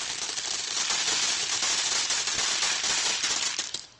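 Ground firework spraying sparks with a dense, continuous crackling hiss, which stops abruptly about four seconds in as the firework burns out.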